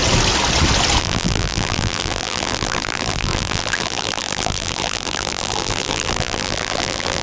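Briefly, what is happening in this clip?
Water pouring and trickling steadily into a garden koi pond, with a few brief sharp clicks over it.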